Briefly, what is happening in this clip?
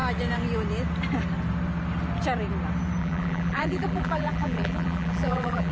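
Steady low drone of road traffic, with voices speaking faintly over it.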